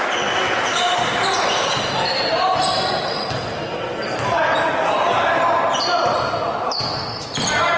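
A basketball being dribbled on a hardwood gym floor, with players' and spectators' voices calling out, echoing in a large gym.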